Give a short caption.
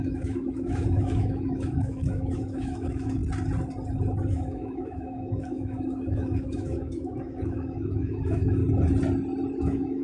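Delivery truck's engine and tyres at steady highway cruising speed, heard inside the cab: a constant drone over a low road rumble that swells and fades, with a few brief knocks.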